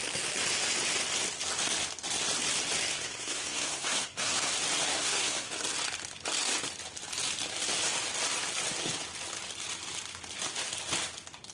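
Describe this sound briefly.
Thin plastic crinkling and rustling as small zip-lock bags of diamond-painting drills and the canvas's plastic film are handled.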